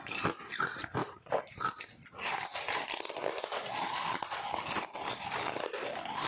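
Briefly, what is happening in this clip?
Close, loud crunching of frost-covered ice: frosty ice chunks being bitten and chewed, and crushed ice crackling and scraping as fingers dig through the tray, in a dense run of crisp crackles.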